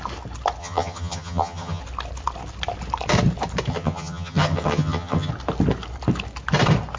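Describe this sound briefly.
Dogs eating raw food.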